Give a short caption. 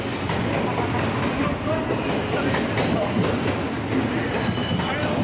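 A passenger train running past on the tracks, its steady rumble broken by several drawn-out, high wheel squeals.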